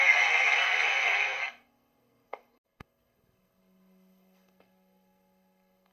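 Steady loud steam hiss from the sound system of an MTH O-gauge Pennsylvania Railroad E6 steam locomotive, cutting off abruptly about one and a half seconds in as the engine is shut off. Then two sharp clicks and a faint low hum.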